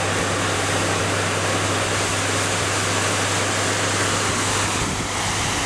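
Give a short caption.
Heavy water stream rushing from the ladder-pipe nozzle at the tip of an aerial ladder fire truck.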